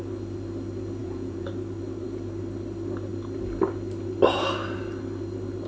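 A man sipping beer from a glass: faint small clicks and swallowing sounds over a steady low hum, with a short breath out a little before the end.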